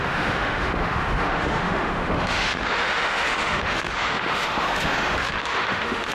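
Ice skates scraping across the ice in a steady hiss, broken several times by sharp clacks of hockey sticks and puck.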